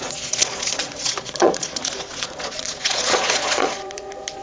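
Thin plastic packaging crinkling and crackling as a small figure is unwrapped and worked out of a clear plastic blister tray, with the loudest crackle about one and a half seconds in and another run of crinkling near the end.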